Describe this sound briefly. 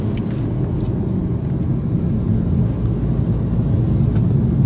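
Steady engine and road rumble of a moving car heard from inside its cabin.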